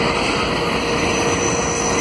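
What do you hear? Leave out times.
Diesel-electric freight locomotives running in a rail yard: a steady engine rumble with one constant pitched hum over it.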